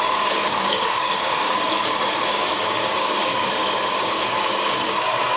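Bandsaw running steadily while its blade cuts lengthwise through a piece of metal pipe, a constant sawing noise with a strong steady ring at one pitch. The blade is one the owner believes is bad, pulling the cut to the right.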